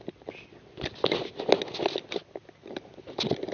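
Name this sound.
handling noise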